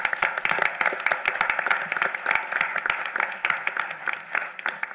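Audience applauding, with many hands clapping densely at once and tapering off near the end.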